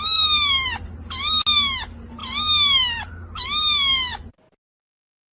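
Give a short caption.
Cat meowing.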